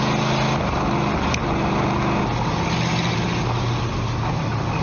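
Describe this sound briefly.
Pure stock dirt-track race car's engine heard from inside the cockpit, running loud.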